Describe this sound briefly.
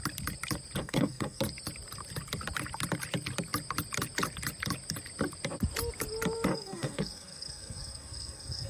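Folding metal fork beating eggs in a bowl.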